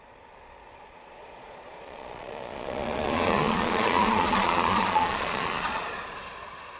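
A JR Hokkaido 721-series electric train passes at speed: a rush of wheels on rail that swells to its loudest about three and a half seconds in, with a whine that falls slightly in pitch as the train goes by, then fades away.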